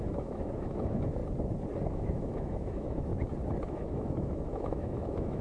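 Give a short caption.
Steady low rumble of wind buffeting the microphone and a mountain bike's tyres running over wet, muddy cobblestones, with faint spattering ticks.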